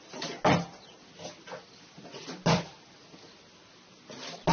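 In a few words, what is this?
water bottle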